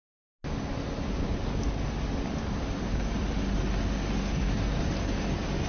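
About a second of dead silence at an edit, then a steady low rumble and hiss of a railway platform right beside a standing passenger train.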